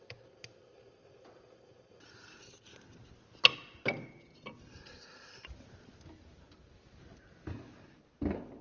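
Scrap wood cutoffs knocking against each other and the steel wood stove as they are handled and fed into a freshly lit fire: a handful of sharp knocks and clacks, the loudest about three and a half seconds in.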